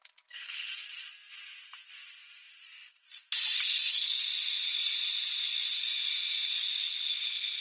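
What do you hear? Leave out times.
Scattered light metal clinks and taps as a turbo housing is set up in a lathe's four-jaw chuck.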